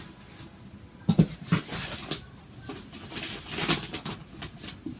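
Rummaging inside a cardboard shipping box: packing paper rustling and the packed contents shifting and knocking, in short scattered crackles, the loudest about one and a half seconds in and near four seconds.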